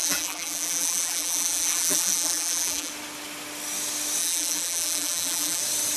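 Electric gear motors of a block machine's pallet transfer conveyor running with a steady hum while they carry a pallet board along the rails toward the stacker. A single light click comes a little over one and a half seconds in.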